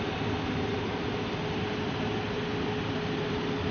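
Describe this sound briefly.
Shacman F3000 8x4 dump truck's diesel engine idling.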